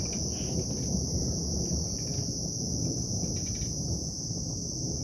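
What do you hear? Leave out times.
Crickets trilling steadily at night, over a continuous low rumbling haze.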